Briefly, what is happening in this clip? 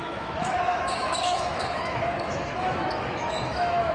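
Basketball game ambience in a large gym: many overlapping voices echoing through the hall, with a basketball bouncing on the hardwood court.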